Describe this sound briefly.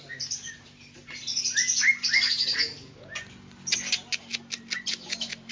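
Black-winged starlings calling: a busy run of harsh squawks, chirps and whistles.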